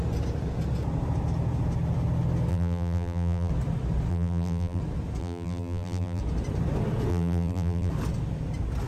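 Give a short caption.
Semi-truck's diesel engine running under way, heard from inside the cab as a steady low rumble mixed with road noise.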